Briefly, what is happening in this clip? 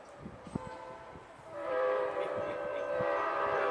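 Locomotive horn sounding from a train not yet in sight: two short blasts.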